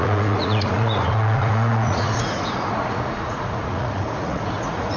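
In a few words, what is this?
recurve bow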